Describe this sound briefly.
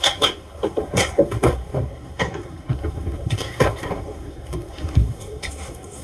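Kitchen clatter: an irregular run of knocks and clinks from dishes and utensils being handled.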